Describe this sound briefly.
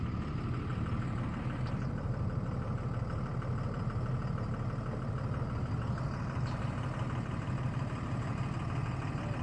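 A large medium-duty truck's engine idling steadily.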